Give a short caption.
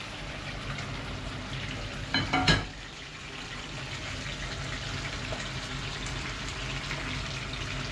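Fish frying in hot oil in a pan on a gas stove: a steady sizzle, with liquid poured from a mug into a pot of peas.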